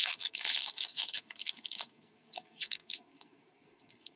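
Foil trading-card pack crinkling and crackling as it is handled in the hands: a dense run of small crackles for about two seconds, then only a few scattered ones.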